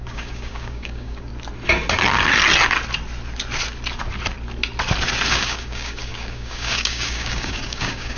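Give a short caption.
Close-miked mukbang chewing: a person chewing and biting a mouthful of fried cabbage.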